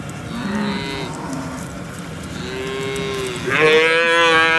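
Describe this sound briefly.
A calf bawling in several long calls while it is heel-roped and pinned on the ground for branding.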